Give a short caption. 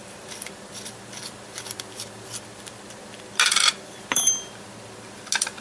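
Small metallic clicks and scrapes from a brass lock cylinder and its key being handled and turned.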